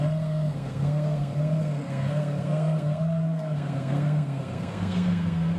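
Lamborghini Aventador SV's 6.5-litre V12 running at low revs as the car crawls away in traffic, a steady deep drone that rises a little in pitch near the end.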